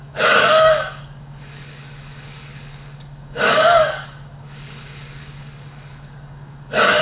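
A woman does three huffs, forceful open-mouthed breaths out, each under a second and about three seconds apart. This is the huffing of the active cycle of breathing technique, used to move mucus up from the smaller airways.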